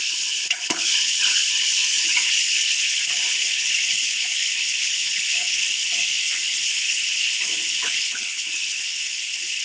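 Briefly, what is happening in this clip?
Potato pieces frying in hot oil in an aluminium pressure cooker, sizzling steadily, with a few clicks and scrapes as a ladle stirs them.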